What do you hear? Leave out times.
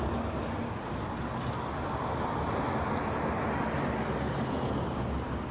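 Heavy truck engines running close by, with road traffic noise.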